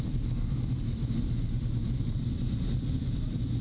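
Steady cabin noise inside a Boeing 777-200 in flight: a low rumble of engines and airflow with an even hiss above it.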